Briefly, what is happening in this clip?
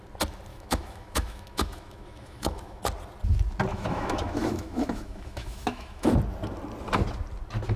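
Chef's knife chopping green herbs on a wooden cutting board.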